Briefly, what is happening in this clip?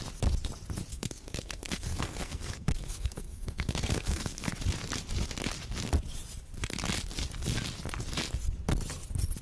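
Dyed gym chalk blocks and loose chalk pieces crushed and crumbled by hand: continuous crisp crunching and crackling as the chalk breaks apart.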